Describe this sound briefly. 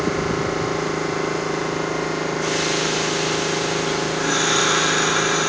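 New York City subway train standing at the platform with its doors closed, its equipment humming steadily.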